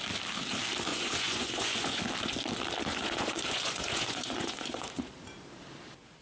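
A whisk stirring flour into thick chocolate cupcake batter in a glass bowl: a wet, squishy scraping with many quick clicks of the wires against the glass. It stops about four and a half seconds in.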